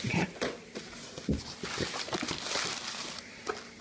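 Hands working a stiff cardboard box open: a sharp knock about half a second in and a dull thud about a second later as the lid comes free, then light handling noise of cardboard and rustling tissue paper.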